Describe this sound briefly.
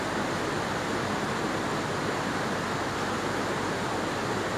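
Steady rushing of a shallow, rocky river over rapids, with a Cat 320D excavator's diesel engine running faintly underneath.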